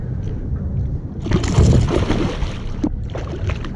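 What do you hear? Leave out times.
A hooked bluefish thrashing and splashing at the water's surface beside a kayak, in two bursts.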